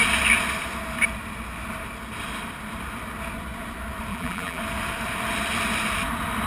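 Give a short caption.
Wind rushing over a GoPro microphone on a paraglider in flight.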